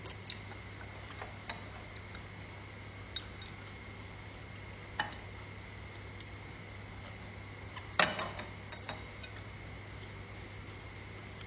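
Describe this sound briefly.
Chopsticks clinking against ceramic and glass bowls while eating: scattered light clicks.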